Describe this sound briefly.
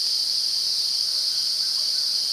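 Steady, high-pitched chorus of late-summer insects, crickets and the like, droning without a break.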